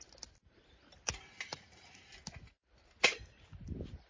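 Scattered clicks and taps from handling small metal camp gear (a canister, a steel cup and a percolator pot), with one sharp clink a little over three seconds in.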